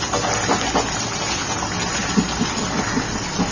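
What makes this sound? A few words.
simmering gravy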